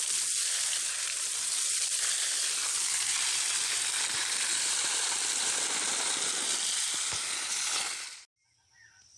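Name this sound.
hiss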